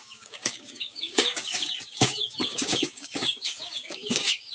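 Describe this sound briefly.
Cardboard parcel boxes being handled and torn open: packing tape ripping, with cardboard rustling and knocking in a run of sharp, short sounds. Chickens cluck faintly in the background.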